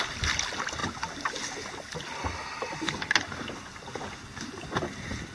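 Water splashing as a hooked shark thrashes at the surface beside the boat, loudest at the very start, then a lower wash of water with scattered short knocks.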